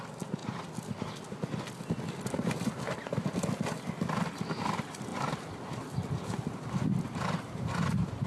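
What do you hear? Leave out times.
Hoofbeats of a horse cantering on a sand arena.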